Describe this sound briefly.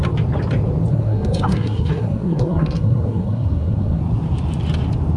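Steady low rumble of wind on the microphone, with scattered, irregular light clicks and ticks as a fishing reel is cranked against a hard-bent rod.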